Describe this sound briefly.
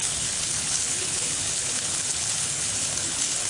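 Chopped onions, green chillies and coriander sizzling steadily in a frying pan.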